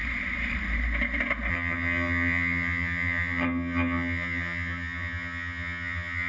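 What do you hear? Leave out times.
Steady rushing noise of a ship's bow ploughing through rough seas, with wind and a heavy low rumble underneath, swelling and easing slightly.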